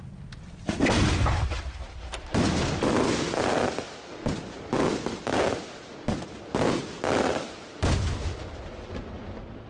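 Large cylinder fireworks shell going off as a multi-salute: a first heavy bang, then a rapid run of about a dozen loud salute reports over some six seconds, each with a ringing echo, dying away near the end.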